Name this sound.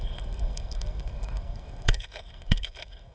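rifle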